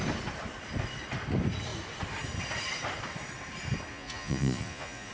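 Ichibata Electric Railway 3000-series two-car electric train rolling slowly over the yard's rail joints and points. Its wheels give irregular heavy knocks, about five, over a steady rumble, with a faint high squeal above.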